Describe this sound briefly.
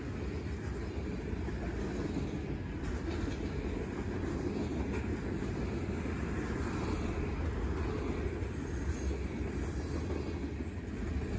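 Freight train cars, covered hoppers, rolling past at speed: a steady, loud rumble of steel wheels on rail, with occasional sharp clicks.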